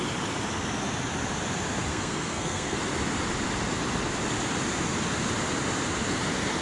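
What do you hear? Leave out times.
River water rushing steadily over a rock shoal and through rapids, with some wind rumble on the microphone.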